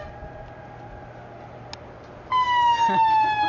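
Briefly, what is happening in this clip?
Hydroelectric dam's warning siren wailing: a slow falling tone that cuts off.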